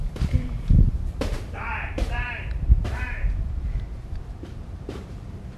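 Bare-fist punches landing on a hanging papier-mâché piñata: several separate dull knocks spread over a few seconds, with shouting between them.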